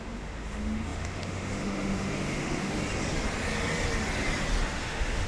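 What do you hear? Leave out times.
A car going by on a wet road.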